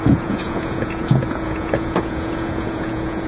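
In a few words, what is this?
pets playing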